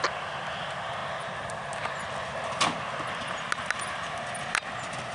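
Horse cantering over a low cross-pole jump on a sand arena: a handful of sharp, irregular knocks and clicks over a steady outdoor background hiss, two of them close together about midway.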